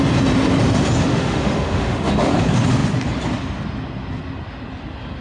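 Freight train of autorack cars rolling past fast, wheels knocking over the rail joints. About two and a half seconds in, the noise starts fading steadily as the end of the train moves away.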